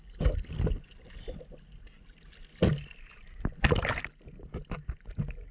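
Seawater splashing and sloshing right against a surfer's action camera, in a few separate splashes; the longest and loudest comes about four seconds in as the camera dips under the water.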